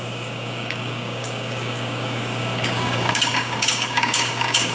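Metal-on-metal clinking and light tapping, picking up about three seconds in, as a heated gear coupling is knocked onto a splined shaft. A steady low shop hum runs underneath.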